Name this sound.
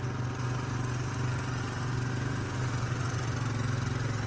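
ATV engine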